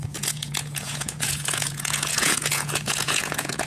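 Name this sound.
card pack wrapper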